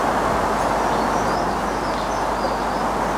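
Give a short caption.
A train running past on the line, giving a steady rumbling rush.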